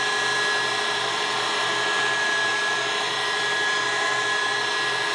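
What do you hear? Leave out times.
Electric car polisher running steadily against paintwork, a high motor whine with a constant pitch.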